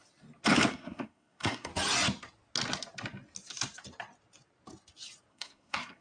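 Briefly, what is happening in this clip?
Sliding-blade paper trimmer cutting through cardstock.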